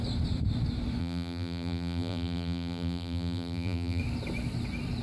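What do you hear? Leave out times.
Outdoor ambience: rapid, repeated high chirping trills over a steady low hum.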